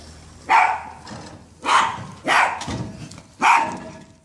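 Small dog barking repeatedly, a string of sharp barks about one a second.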